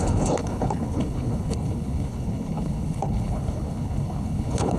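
Low, steady rumbling background noise with a few scattered clicks, and a quick run of sharper clicks near the end.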